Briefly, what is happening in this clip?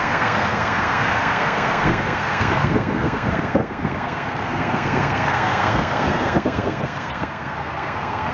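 Steady road-traffic noise: the rush of car tyres and engines.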